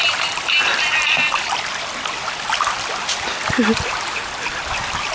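Water trickling and lapping around a canoe and its paddle.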